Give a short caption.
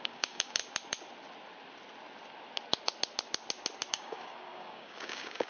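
Small Gränsfors hatchet tapping wooden wedges into a wet birch round to split it: quick runs of sharp, ringing knocks, about five to ten hits in each run, seven runs in all with short pauses between.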